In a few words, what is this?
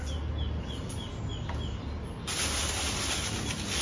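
rooster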